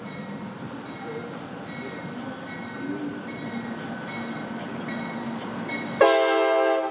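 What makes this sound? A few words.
freight train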